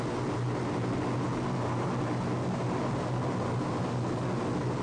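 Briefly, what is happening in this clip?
Lockheed Hercules' four turboprop engines running steadily in flight: an even, low drone with a wash of propeller and air noise over it.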